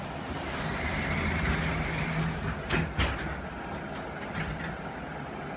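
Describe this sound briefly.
Steady hum inside an airport people-mover tram car standing at a station.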